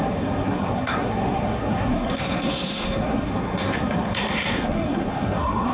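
Metal spatula and tongs clinking and scraping against a small porcelain plate: one sharp ringing clink about half a second in, then a few short scrapes between about two and four and a half seconds in.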